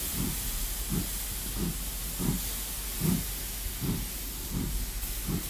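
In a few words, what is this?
steam locomotive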